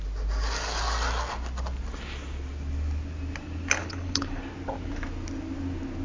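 A pen scratching along a steel rule as it draws a line on paper, followed by a shorter scrape as the combination square is slid away. Then two sharp clicks as pens are handled, over a steady low hum.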